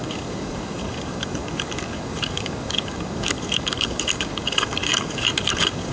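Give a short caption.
A mating pair of small longhorn beetles heard very close up: irregular dry clicks and ticks as they move and grip on the twig.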